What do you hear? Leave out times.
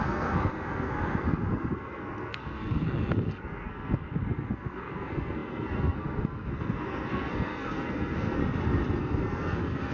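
Airbus A320 airliner on final approach, its jet engines rumbling as it closes in and passes, with low tones that glide in pitch for a stretch. Gusts of wind buffet the microphone.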